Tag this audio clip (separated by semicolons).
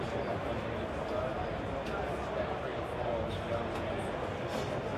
ambience; announcement; audience; cricket; crowd; sport; tannoy